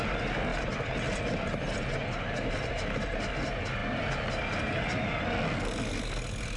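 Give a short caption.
Steady rumble of wind buffeting an action camera's microphone while knobby mountain-bike tyres roll over a rocky dirt trail.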